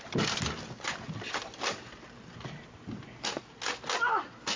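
Toy Nerf foam-dart blasters being fired and worked: about eight sharp plastic clacks and pops, unevenly spaced in two bursts, with a brief shout near the end.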